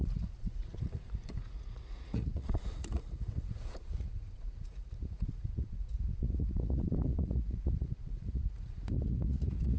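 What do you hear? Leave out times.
Rumbling wind on the microphone, with scattered knocks and rattles of gear handled on a fishing kayak.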